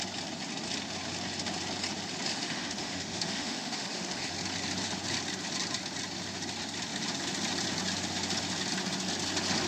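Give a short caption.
A tractor engine labouring and revving up and down as it drags a trailer through a flooded paddy, over a crackling hiss of rain.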